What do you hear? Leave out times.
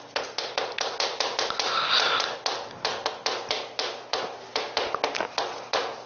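Chalk writing on a chalkboard.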